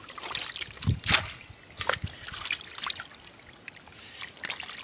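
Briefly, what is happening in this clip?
Muddy water trickling and sloshing into a bamboo basket sunk in pond mud.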